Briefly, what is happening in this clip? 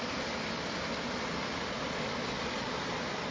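Floodwater pouring over the stepped concrete spillway of a dam: a steady rush of falling water.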